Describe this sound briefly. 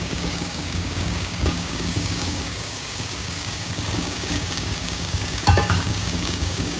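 Beans sizzling as they are stir-fried with spices in a pan, stirred with a spatula that scrapes and taps against the metal.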